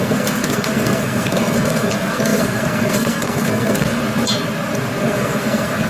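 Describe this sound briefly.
A steady mechanical drone, even and unbroken, with a few faint light clicks.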